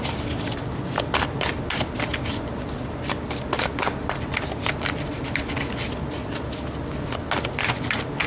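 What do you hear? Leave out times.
A tarot deck being shuffled by hand: a long run of quick card flicks and snaps.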